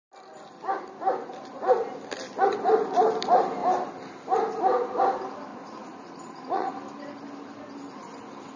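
An animal calling: a series of short calls in quick clusters, the last about six and a half seconds in, over faint steady outdoor background noise.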